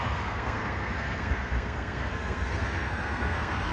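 Jet noise from an American Eagle regional jet's two rear-mounted turbofans as it lands, heard from a distance as a steady low rumble with a hiss above it.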